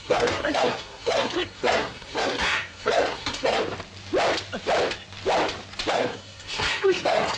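Kung fu film fight soundtrack: a fast, even run of punch and swish hits mixed with short shouted grunts from the fighters, about two blows a second.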